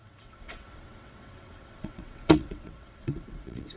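Camera handling noise: a few faint clicks, then one sharp knock about two and a half seconds in, followed by a few lighter knocks.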